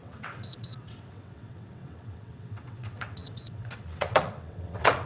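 Hotel room key-card door lock giving a short double beep three times, with clicks from the lever handle being tried in between: the lock is refusing the card, which he takes for a freshly issued card that has been demagnetized.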